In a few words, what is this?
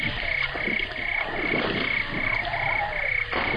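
frogs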